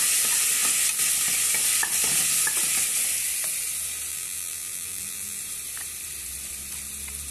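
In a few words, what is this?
frying food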